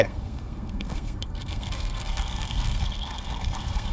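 Low steady rumble of handling noise on a body-worn action camera's microphone while a baitcasting rod and reel are handled, with a few faint clicks about one and a half seconds in.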